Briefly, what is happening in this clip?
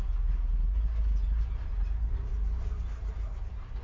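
A vehicle engine running with a steady low rumble, with a few faint clicks and rustles on top.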